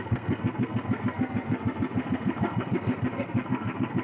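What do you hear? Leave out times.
Small engine of a motorized outrigger boat (bangka) running steadily at cruising speed, with a rapid, even pulse.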